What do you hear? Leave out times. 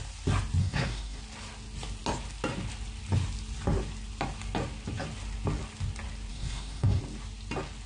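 Shrimp frying in butter and sambal in a nonstick pan with a steady sizzle.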